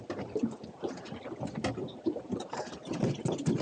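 Wind and water noise aboard a small fishing boat at sea, with many irregular knocks and taps on the deck and hull that grow busier and louder about three seconds in.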